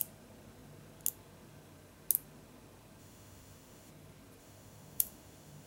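5 mm magnet balls clicking sharply as they snap onto one another one at a time: four clicks spread out, the third a quick double click.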